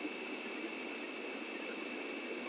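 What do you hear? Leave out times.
Night insects, crickets chirring steadily in short runs of rapid pulses.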